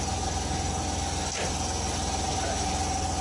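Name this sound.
car parts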